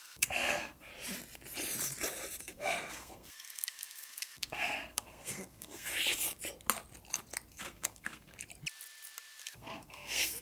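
Close-up chewing of mint chocolate ice cream packed with crispy chocolate balls: crisp crunches mixed with wet mouth sounds. The sound drops out to dead silence twice for about a second, once about three and a half seconds in and once near the end.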